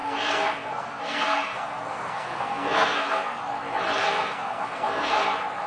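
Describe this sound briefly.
Idealife electric stick blender running continuously in a tall plastic cup, churning a thick mixture that is turning into gel.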